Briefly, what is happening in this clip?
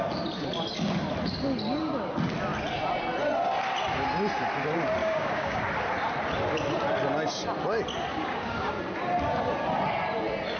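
A basketball bouncing on a hardwood gym floor during play, under the steady chatter and shouts of a crowd of spectators in the gym.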